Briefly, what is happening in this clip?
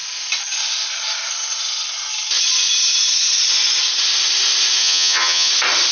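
Belt grinder with its abrasive belt grinding the rough-cut end of a thick-wall steel tube: a steady, high, hissing rasp of belt on steel.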